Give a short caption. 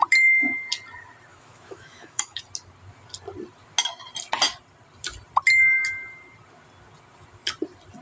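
Phone chat-notification chimes.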